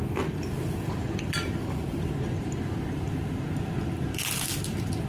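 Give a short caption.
A person chewing a mouthful of food.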